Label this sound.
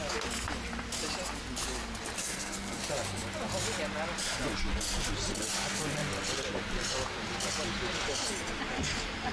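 applause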